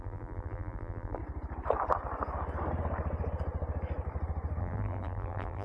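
Motorcycle engine running steadily while riding, with a short burst of clatter a little over one and a half seconds in.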